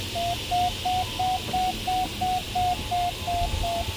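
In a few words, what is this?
variometer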